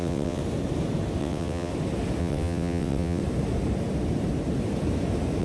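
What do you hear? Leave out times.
Ocean surf washing against a rock shelf, a steady low rumble, with wind buffeting the microphone.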